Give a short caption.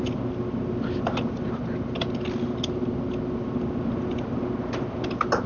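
Small, irregular clicks and taps from tiny neodymium magnets and 3D-printed plastic parts being handled and fitted together.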